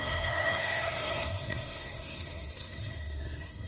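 Makita angle polisher with a felt polishing pad running with a steady whine; about one and a half seconds in, its pitch rises slightly, a click follows, and the whine falls away as the motor winds down.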